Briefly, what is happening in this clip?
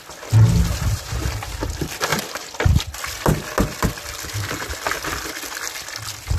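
Water running from an outdoor tap and splashing over tomatoes being washed by hand in a metal bowl, with a few sharp clicks and knocks as the bowl and a plastic basket are handled.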